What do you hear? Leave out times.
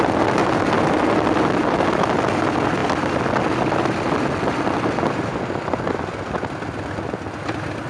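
Harley-Davidson V-twin engine running at road speed, with a steady wind rush across the bike-mounted camera's microphone.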